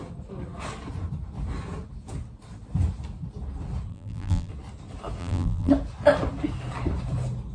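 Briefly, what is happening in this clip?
Tissue paper rustling and crinkling as it is pulled out of a cardboard gift box, in quick irregular crackles.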